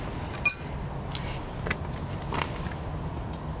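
A single sharp metallic clink with a short bright ring about a second in, followed by a few faint clicks, as small metal parts from the unicycle crank and hub are handled.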